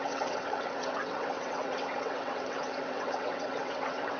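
Steady rushing hiss with a low hum under it, and faint light clicks of small plastic spangle packets being handled.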